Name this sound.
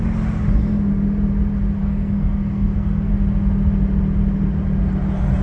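car engine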